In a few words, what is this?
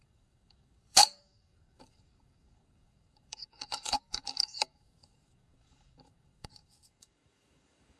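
air rifle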